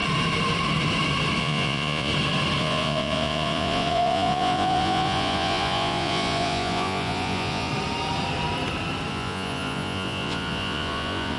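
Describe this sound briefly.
Bombardier Talent 2 (class 1442) electric multiple unit pulling away and accelerating. Its traction drive gives a whine of several tones rising in pitch together over a low rumble, fading slowly as the train recedes.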